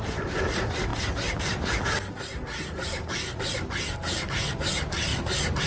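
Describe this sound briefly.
Pocket wire saw with finger rings being pulled back and forth across a wooden branch, each stroke a short rasp as the wire cuts into the wood.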